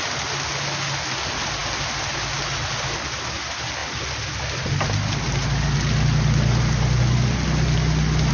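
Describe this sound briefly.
Heavy rain pouring steadily, a constant even hiss.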